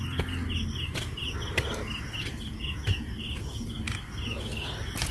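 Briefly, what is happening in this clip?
Outdoor riverbank ambience.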